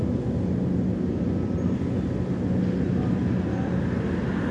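Boat lift machinery running with a steady low mechanical hum and a few constant tones above it.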